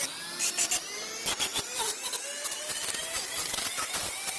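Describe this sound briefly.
Handheld rotary tool grinding and sanding a 3D-printed plastic mask.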